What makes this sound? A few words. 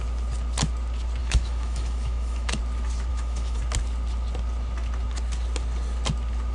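trading cards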